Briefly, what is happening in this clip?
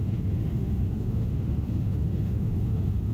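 Steady low rumble of an Airbus A330-303's engines and airflow, heard from inside the economy cabin during departure, even and unchanging.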